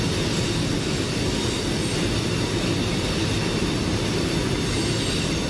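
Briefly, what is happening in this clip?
Freight train cars rolling past close by with a steady rumble and thin, high wheel squeal from the tight curve.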